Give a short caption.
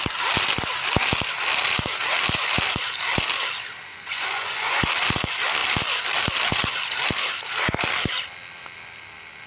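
Homemade backfire exhaust and smoke unit on an RC drift car.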